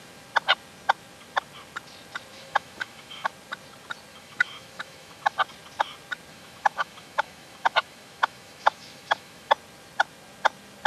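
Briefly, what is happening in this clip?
Caged male red-legged partridge decoy calling.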